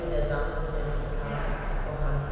frankfurt/main, domstraße: museum für moderne kunst - the city, the country & me: museum of modern art
video during the exibition "franz west - where is my eight?"
the city, the country & me: september 27, 2013